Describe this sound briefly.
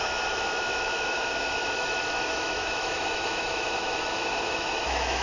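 Handheld heat gun switched on with a click, its fan whine rising to a steady pitch under a constant rush of hot air, running while it shrinks double-wall heat-shrink tubing over a soldered wire joint.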